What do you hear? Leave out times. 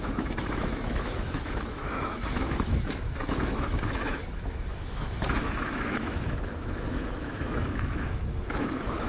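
Mountain bike running down a dirt trail, heard from a camera mounted on the rider or bike: a continuous rush of tyre and wind noise with irregular knocks and rattles from the bike over bumps.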